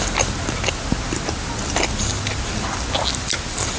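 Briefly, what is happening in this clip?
Close-miked chewing and biting of dolma, stuffed grape-leaf rolls, with scattered small clicks.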